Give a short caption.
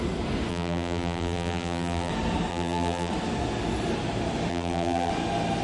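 New York City subway M train pulling into an underground station alongside the platform: a steady rumble and rattle of the cars.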